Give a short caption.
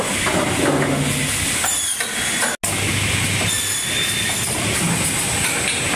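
Automatic lumber stacker running: steady machinery noise, with repeated short air hisses from its pneumatic cylinders and knocks and clatter of wooden boards being handled.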